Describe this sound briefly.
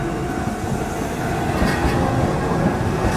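JR Nambu Line electric commuter train passing close by at a level crossing: a steady rumble of wheels on rail that grows louder as the cars go past.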